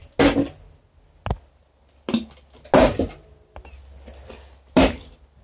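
Partly filled plastic water bottle thudding down after being flipped, three sharp landings about two and a half seconds apart with a few faint knocks between; the last landing leaves it standing upright.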